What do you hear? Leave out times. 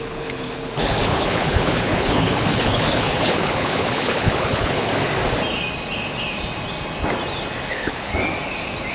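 Outdoor ambience.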